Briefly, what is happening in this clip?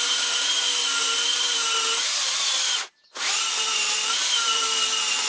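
Dnipro-M DSE-24DS corded electric chainsaw with a 40 cm bar running under load as it rips lengthwise through a walnut log in a frame sawmill.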